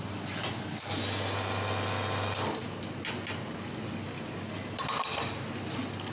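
Espresso machine pump running with water rushing from the group head, a steady hum that starts about a second in and stops after about a second and a half: a group-head flush. A few sharp metal clinks follow as the portafilter is handled at the machine.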